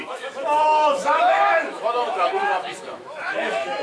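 Men's voices talking and calling out, more than one voice.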